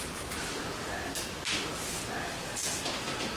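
Scissors snipping through curly hair: a few short, sharp snips, the clearest about one and a half seconds in and a fainter one near three seconds.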